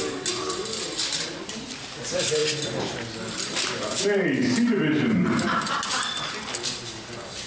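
Indistinct voices talking in a room, with one louder voice about four seconds in whose pitch slides down.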